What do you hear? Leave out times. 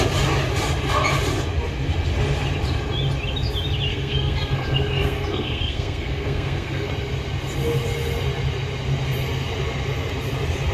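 Container freight train's wagons rolling over a steel girder bridge.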